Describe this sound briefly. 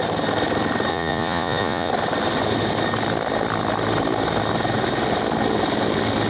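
Helicopter's rotor and engines running steadily as it hovers low and settles down toward the helipad to land.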